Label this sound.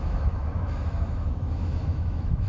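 breathing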